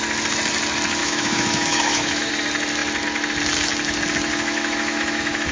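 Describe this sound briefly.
Pressure washer running with a foam cannon spraying snow foam: a steady motor hum under the hiss of the spray.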